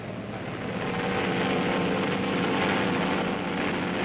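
F4U Corsair fighter's radial piston engine running up to full power for a deck takeoff: a steady engine drone that swells over the first second and then holds.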